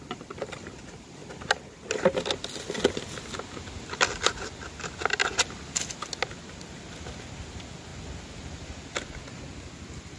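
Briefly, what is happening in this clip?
Thin plastic drink bottle crinkling and crackling as it is squeezed and handled, in irregular clusters of sharp crackles.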